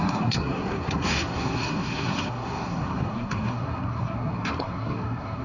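Steady low hum of a running vehicle engine, with a few isolated metallic clicks and a short scrape from wrench work on the drive shaft bolts under the truck.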